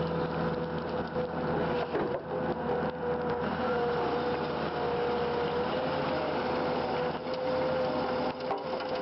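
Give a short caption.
Excavator running while its hydraulic rotary screening bucket turns, tumbling soil and stones in the mesh drum: a constant gritty rattle over a steady whine.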